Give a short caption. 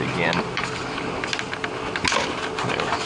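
Hard plastic wire carrier being pulled up out of its clips and handled in a BMW E46 engine bay: a run of scattered sharp plastic clicks and knocks.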